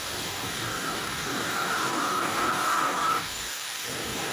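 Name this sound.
hair dryer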